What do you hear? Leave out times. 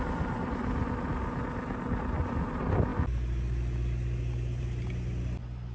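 Car on the move.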